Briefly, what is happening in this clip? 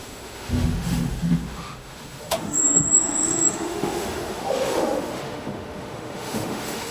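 A Bauer passenger elevator in use: its doors slide and clunk, and the car runs under a steady hum with scattered knocks.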